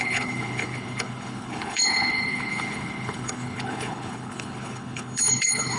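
Bright metallic dings that ring out like a small bell. There is one about two seconds in and a quick run of several near the end, with faint light ticks between them.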